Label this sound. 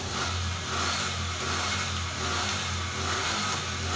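motor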